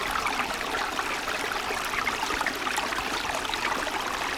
SBG, Les Llobateres - Riera
Riera de Les Llobateres, a su paso por una de las áreas más vírgenes del entorno natural de Sant Bartomeu.
Spain, 6 August 2011, 14:00